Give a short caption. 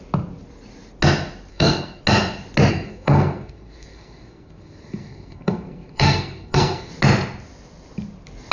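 Carving hatchet chopping a wooden spoon blank that rests on a chopping block.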